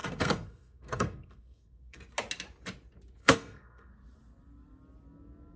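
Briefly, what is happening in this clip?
Plastic clatter and knocks as the drum and toner unit is slid into a Brother HL-L2390DW laser printer.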